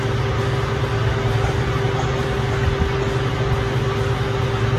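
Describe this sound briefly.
Steady mechanical hum with a constant mid-pitched tone over a low drone, unchanging in level.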